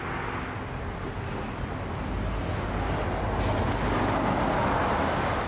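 Road traffic noise, with one vehicle passing that swells and fades about three and a half to four and a half seconds in; the sound cuts off suddenly just before the end.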